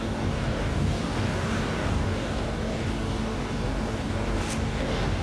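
Truck engines running with a steady low rumble as an escort pickup and a tractor-trailer move off slowly; a brief hiss about three-quarters of the way through.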